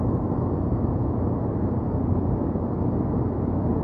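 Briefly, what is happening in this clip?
Steady downtown city ambience: an even, low rumble of distant traffic with no single event standing out.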